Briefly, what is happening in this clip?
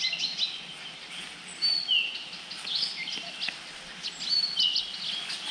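Several small songbirds chirping and whistling in short, repeated calls, over a faint outdoor background.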